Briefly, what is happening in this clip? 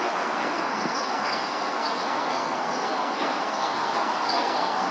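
Steady rolling noise of a slow Union Pacific freight train going by, with many small birds chirping over it.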